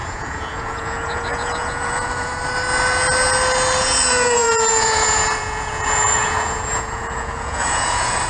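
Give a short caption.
RC model airplane's motor and propeller whining as it flies overhead, the pitch rising and falling with throttle and as it passes.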